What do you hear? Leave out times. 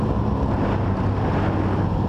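Airboat engine and aircraft-style propeller running at speed, loud and continuous, its pitch swelling and dipping with the throttle a few times.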